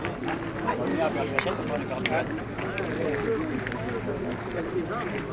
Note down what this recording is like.
A huge bowling competition, with a lot of old persons playing and kindly joking.